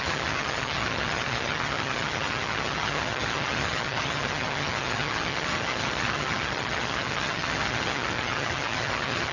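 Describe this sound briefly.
Steady rain falling without letup, an even wash of drops, with a faint low rumble coming and going underneath.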